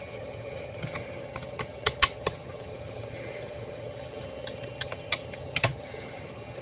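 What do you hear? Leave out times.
Irregular sharp clicks and taps of a Dell Inspiron 15 7000 gaming laptop's plastic case and parts being handled while it is taken apart, over a faint steady hum.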